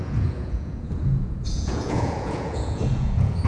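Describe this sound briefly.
Squash rally.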